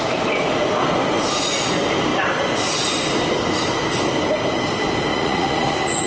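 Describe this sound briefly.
Stockholm metro train running into an underground station and slowing, a loud rush of wheels and motors with high steady tones over it and a lower tone that slowly falls in pitch as the train slows.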